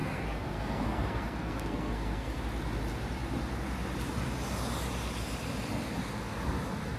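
Steady outdoor background noise: a deep rumble with a hiss above it and no distinct event.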